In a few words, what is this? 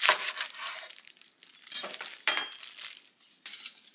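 tap water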